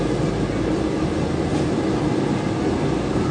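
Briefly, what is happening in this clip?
Steady, even whirring hum of a running fan, with no distinct knocks or clicks.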